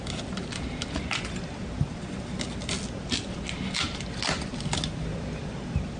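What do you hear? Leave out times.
Chef's knife slicing through peeled cassava root on a wooden cutting board, trimming out the fibrous center core.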